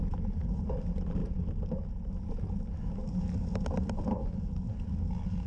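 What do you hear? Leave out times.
Wind buffeting the microphone over the rumble of a cyclocross bike riding across rough grass and dirt, with scattered rattles and clicks from the bike over bumps.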